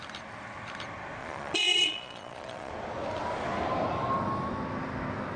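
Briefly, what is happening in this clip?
Ebusco battery-electric city bus approaching and driving past.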